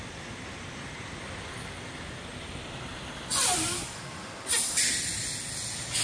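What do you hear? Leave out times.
Diesel semi-trucks hauling shipping containers idling and rolling past, a steady low engine rumble.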